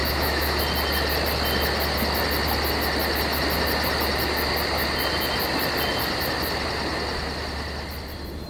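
Crickets chirping in a steady high trill, night-time ambience, fading out over the last few seconds.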